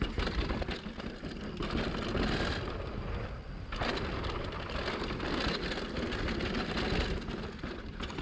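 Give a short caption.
Mountain bike riding fast down a dirt trail: a steady rush of tyres on dirt, broken by frequent knocks and rattles from the bike as it hits bumps.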